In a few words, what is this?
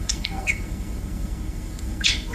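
budgie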